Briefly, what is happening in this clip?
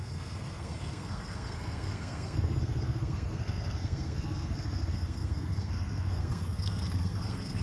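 Night street ambience.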